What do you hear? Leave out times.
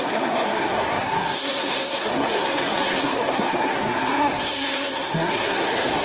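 Forestry harvester working: its engine and hydraulics run steadily while the harvester head feeds and bucks logs.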